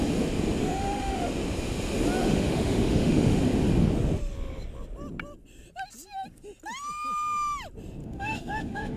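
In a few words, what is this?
wind noise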